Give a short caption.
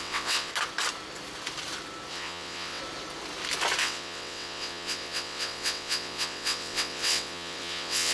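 Stick (arc) welding on a steel exhaust pipe: a run of sharp clicks and taps as the electrode is struck against the work.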